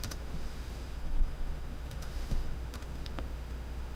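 A few faint, scattered clicks of computer keys, over a low steady hum.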